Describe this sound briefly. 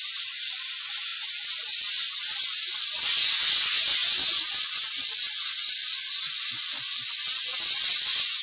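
Steam car-wash machine's hand nozzle hissing steadily as its jet of steam is played over a car seat's fabric upholstery.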